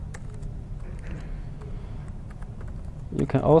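Laptop keyboard keys being typed: a few scattered, unevenly spaced clicks.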